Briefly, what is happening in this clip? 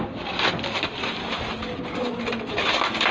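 Plastic wrapping crinkling in short bursts as a packaged product is unwrapped by hand.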